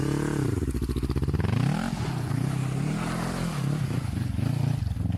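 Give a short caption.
Kawasaki ER6 650cc parallel-twin engine swapped into a Lucky Star quad.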